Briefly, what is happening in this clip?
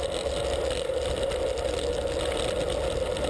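Wind rushing over the microphone of a handlebar-mounted action camera during a fast road-bike descent, mixed with tyre noise on the asphalt: a loud, steady rush with a droning note running through it.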